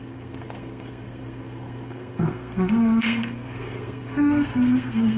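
A woman humming a few short notes of a tune under her breath, in two short phrases. A single sharp click sounds once, in the middle of the first phrase.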